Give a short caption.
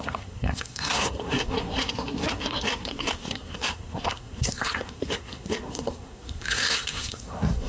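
Close-miked biting and chewing of juicy tomato slices topped with whipped cream: wet, crackly mouth sounds in irregular runs with short pauses.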